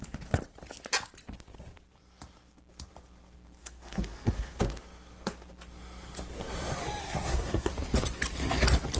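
Stiff drawer panels of a car-hauler bag being folded and pressed into place by hand: scattered light knocks and taps, then denser rubbing and scraping from about six and a half seconds in, over a steady low hum.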